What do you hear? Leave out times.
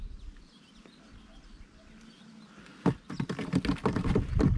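Handling of a fishing rod and small reel.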